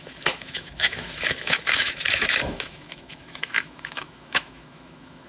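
Long-nose pliers and their card packaging being handled: a series of sharp clicks, with a stretch of rustling about one and a half to two and a half seconds in.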